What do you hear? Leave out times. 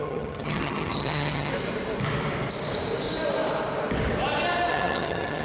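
A basketball bouncing on a gym floor during play, with sneakers squeaking and players calling out across a large echoing hall.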